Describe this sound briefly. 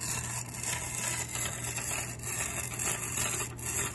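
Vintage Hong Kong-made wind-up walking buggy car toy running: its clockwork motor whirs steadily while its plastic feet rattle on the tabletop.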